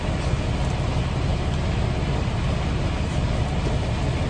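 Tractor-trailer's diesel engine running with a steady low rumble.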